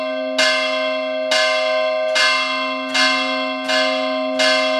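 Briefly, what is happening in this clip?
Church bell tolling for Sunday mass.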